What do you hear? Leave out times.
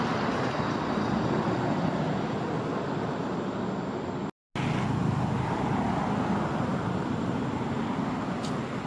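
Road traffic going by.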